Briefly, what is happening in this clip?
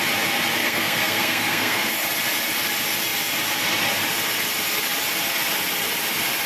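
Sawmill band saw running steadily, the blade whirring and hissing as logs are fed through it on the carriage, with slight swells in loudness as the cut goes on.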